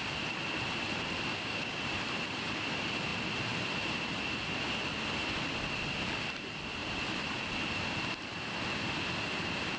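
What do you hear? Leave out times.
Whitewater rapids rushing over boulders: a loud, steady roar, with a thin, steady high-pitched tone over it.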